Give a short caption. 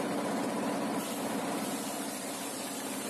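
Engine-driven sawmill circular saw running steadily over the hum of its stationary engine.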